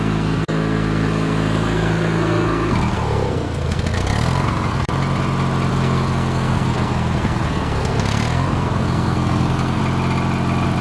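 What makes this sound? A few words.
lawn tractor engine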